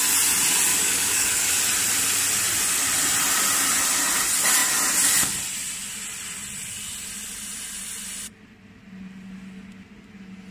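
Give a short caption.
Plasma torch of an HTP1325 CNC plasma cutting table cutting metal plate: a loud, steady hiss of the arc and its air jet.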